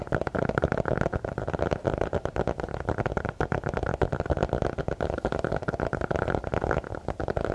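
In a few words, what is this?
notebook tapping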